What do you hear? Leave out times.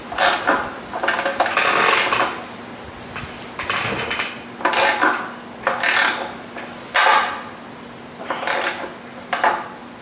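Ratchet with a 16 mm socket clicking in short bursts of strokes as the oil pan drain bolt is tightened back in.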